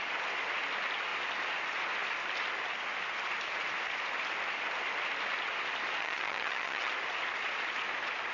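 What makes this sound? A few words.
audience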